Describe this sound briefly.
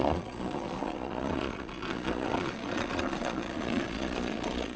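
Wooden picnic table with metal tube legs being dragged across sandy ground: a continuous scraping.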